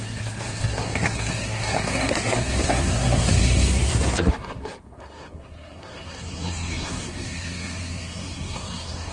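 Car engine and tyre noise on a wet road: a rushing sound that grows louder and cuts off suddenly about halfway through, then a steady low engine hum from a car approaching.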